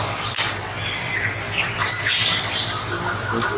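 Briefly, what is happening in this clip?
Birds chirping over outdoor ambience.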